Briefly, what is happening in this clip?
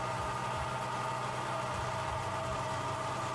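Zetor Forterra HSX 130 tractor's diesel engine running steadily under load while pulling a corn planter through the field, a constant drone with a steady whine over it.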